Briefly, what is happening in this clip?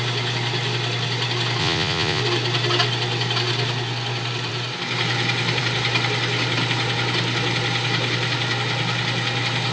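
A few clicks.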